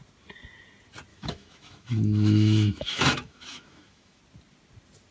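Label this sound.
hum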